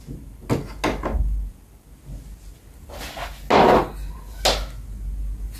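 A few light knocks early, then a louder thump about four seconds in and another knock a second later, like objects being handled and set down.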